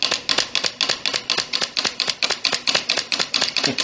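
Small flame eater (vacuum) engine with a precision-bore Pyrex glass cylinder running steadily, giving a rapid, even train of sharp mechanical clicks. It is running as a reliable runner with the burner flame adjusted right.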